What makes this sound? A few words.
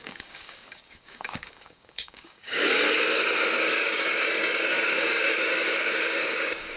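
air pump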